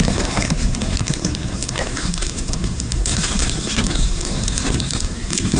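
Small wood campfire crackling, with irregular sharp pops and snaps from the burning sticks over a low steady rumble.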